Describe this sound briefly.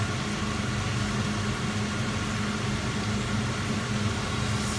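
Steady low mechanical hum of a running kitchen appliance.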